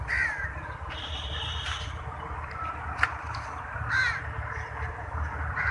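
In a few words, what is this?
crow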